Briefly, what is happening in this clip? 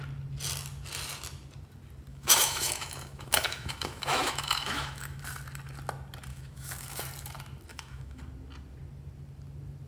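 Zipper of a small pouch pulled open in scratchy, clicking runs. Softer rustles and a short rattle come as small plastic beads are tipped out of it.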